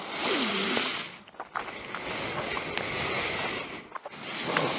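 A person breathing close to the microphone: three drawn-out breaths, each a second or so long, with short pauses between them.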